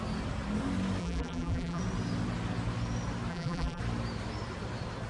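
Steady street traffic noise, a low hum of passing cars, with faint high chirping from time to time over it.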